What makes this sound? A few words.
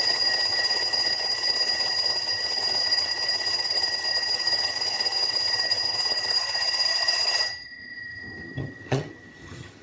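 alarm clock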